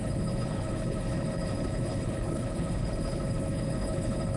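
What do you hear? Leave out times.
Bell 206B3 JetRanger helicopter heard from inside the cockpit in flight: the single turboshaft engine's steady whine, several high tones held level, over the constant low rumble of the rotor.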